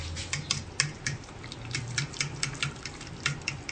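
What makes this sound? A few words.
spoon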